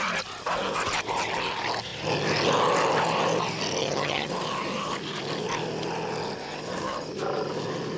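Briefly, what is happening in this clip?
A leopard and honey badgers fighting.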